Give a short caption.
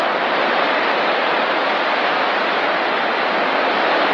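Ocean surf on a rocky coast: a steady, even hiss of breaking and washing waves with only slight rises and falls in level.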